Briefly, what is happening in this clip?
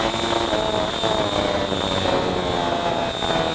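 Racing motorcycle engine at race pace, its note rising and falling continuously as it accelerates and slows, with quick steps in pitch at gear changes. A steady high whine sits over it.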